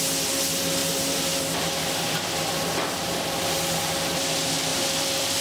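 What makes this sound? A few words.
wok stove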